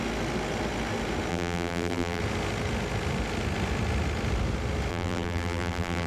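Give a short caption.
Steady running rumble of a vehicle travelling along a railway track, engine-like and unbroken.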